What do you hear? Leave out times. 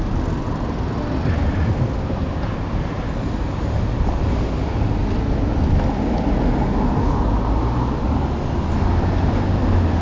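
Steady rush of wind and road noise while riding a gravel bike along a town road, heavy in the low rumble, with road traffic.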